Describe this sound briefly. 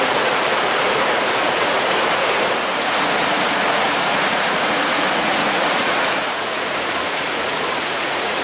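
Mallnitzbach mountain stream cascading down waterfalls and over boulders: a steady, loud rush of white water, dipping slightly in level a few times.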